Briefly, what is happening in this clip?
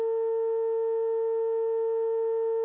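A steady tone of about 452 Hz, one tone of a two-tone sequential fire paging signal (the medical page) played back from a scanner recording.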